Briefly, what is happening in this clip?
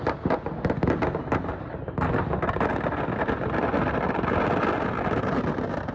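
Firecrackers packed inside a burning Ravana effigy going off in a dense barrage of bangs and crackles.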